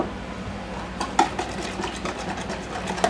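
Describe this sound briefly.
A wire whisk stirring a marinade in a plastic tub, its wires clicking and scraping against the sides in an uneven rhythm.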